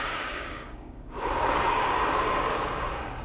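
A man taking a deep diaphragmatic breath close to the microphone: a long rush of air drawn in, a brief pause about half a second in, then a longer rush of air let out.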